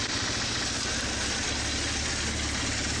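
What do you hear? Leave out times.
ATV engine running steadily as the four-wheeler rides along, a low, even rumble.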